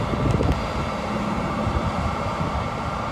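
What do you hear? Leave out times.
New Holland T8 tractor's diesel engine running steadily.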